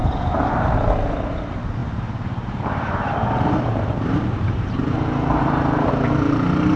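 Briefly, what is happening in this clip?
A motor vehicle's engine running.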